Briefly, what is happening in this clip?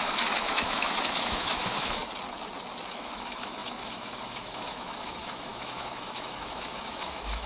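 Loud, steady hissing static noise, like white noise or TV static.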